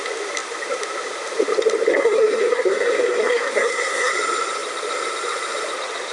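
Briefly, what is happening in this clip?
Scuba regulator breathing underwater.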